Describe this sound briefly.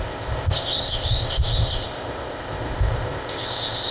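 Small songbirds singing repeated short, high trilled phrases.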